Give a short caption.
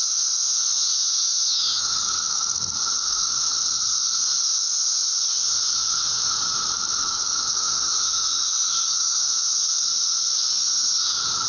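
Chorus of Brood XIII 17-year periodical cicadas: a continuous, loud, high-pitched drone of many males singing at once.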